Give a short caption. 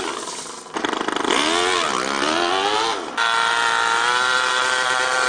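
Toyan FS-L200 two-cylinder four-stroke nitro model engine in an RC crawler, running and revving up and down, with several sudden changes in its sound.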